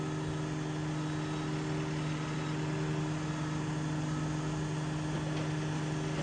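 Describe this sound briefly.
JCB telehandler's diesel engine idling steadily.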